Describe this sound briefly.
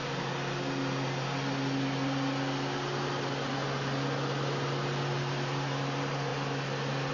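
Vintage Hoover Caddy upright vacuum cleaner running as it is pushed back and forth over carpet: a steady motor hum over a broad rush of airflow.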